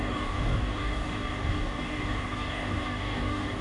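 Steady low background hum with a few faint constant tones, no sudden sounds and no rhythm.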